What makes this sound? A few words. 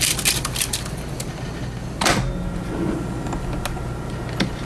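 clicks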